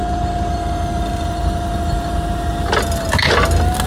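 Propane Yale forklift running with a steady whine and low rumble while its forks lift against a wooden fence. About three seconds in, a short burst of sharp cracks and snaps as the fence boards break loose from the posts.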